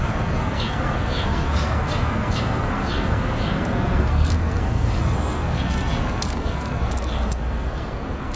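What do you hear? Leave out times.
SpinYo fidget spinner spun and handled in the fingers.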